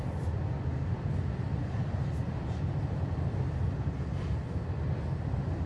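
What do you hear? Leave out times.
Steady low rumble inside a moving regional passenger train: wheels running on the rails, with an even level throughout.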